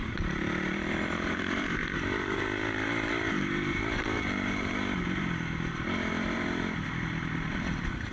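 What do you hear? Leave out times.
Trail bike engine revving up and down as it is ridden over a rough gravel track.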